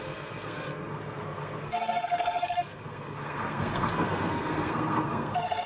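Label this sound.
phone ringtone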